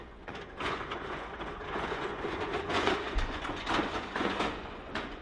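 Steel-tube stand carrying a riveted aircraft skin section being moved across a concrete floor: a rumbling, rattling roll that builds about a second in and dies away near the end.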